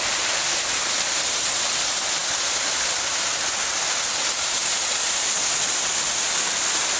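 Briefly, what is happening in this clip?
Small forest waterfall splashing over rocks into a pool: a steady, even rush of water.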